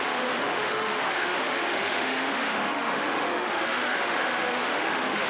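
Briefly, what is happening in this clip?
A field of winged sprint cars racing on a dirt oval, many engines at full throttle at once, their overlapping pitch rising and falling continuously as the cars pass through the turns and down the straights.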